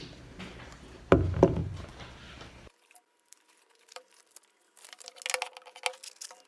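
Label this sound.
espresso machine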